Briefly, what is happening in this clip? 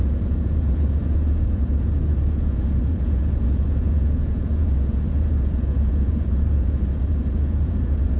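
Steady road noise from inside a car cruising on a motorway: a constant low rumble of tyres and engine with an even hiss above it.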